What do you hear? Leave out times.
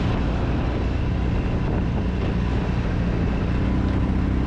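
Polaris RZR side-by-side's engine running steadily as it drives along a dirt track, under a constant rush of wind and tyre noise.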